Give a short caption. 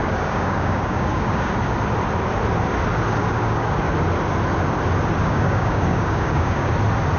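Steady rumble of road traffic on the highway overpass overhead, with a strong low drone under an even hiss.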